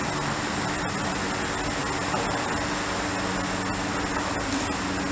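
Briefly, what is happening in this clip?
Steady background hum and hiss of room noise.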